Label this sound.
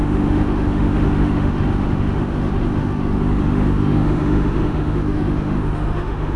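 motorcycle engine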